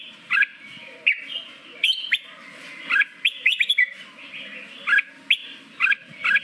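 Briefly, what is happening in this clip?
Red-whiskered bulbul singing in the wild 'forest voice' (giọng rừng) style: a fast run of short, clear whistled notes in quick phrases.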